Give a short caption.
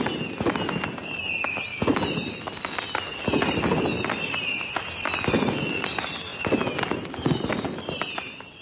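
Fireworks.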